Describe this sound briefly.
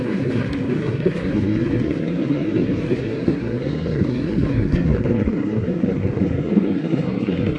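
Wind buffeting the camera microphone outdoors: a steady, low rumbling noise with no distinct events.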